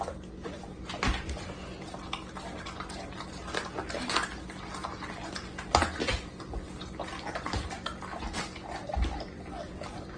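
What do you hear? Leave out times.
A pit bull-type dog chewing a whole raw chicken, with irregular wet crunches and sharp cracks as it bites down.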